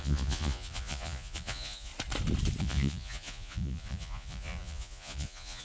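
Hoofbeats of horses cantering on the sand footing of a riding arena: a run of dull strikes that grows louder about two and a half seconds in.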